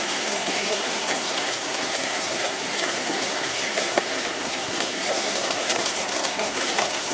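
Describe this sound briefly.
Steady running noise inside a moving vehicle, likely a train, with small clicks and rattles scattered through it.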